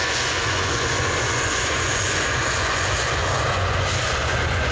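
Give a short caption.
Airbus A320's two IAE V2500 turbofan engines at takeoff thrust: a steady jet roar through the takeoff roll and climb-out.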